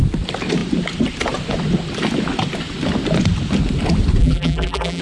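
Wind buffeting the microphone and choppy water lapping against the boat hull, an uneven low rumble with scattered light clicks.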